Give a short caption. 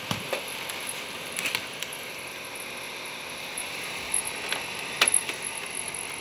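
Kodak Ektapro 3000 carousel slide projector's mechanism and slide tray clicking and clunking.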